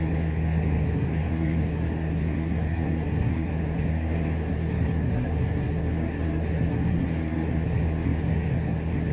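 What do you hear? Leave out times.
Small propeller plane's engine and propeller droning steadily, heard from inside the cabin in cruise.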